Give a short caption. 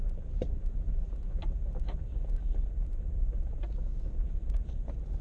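Off-road vehicle driving slowly along a rough dirt track, heard from a hood-mounted camera: a steady low rumble of engine and tyres with many sharp clicks and knocks as it bounces over the ground.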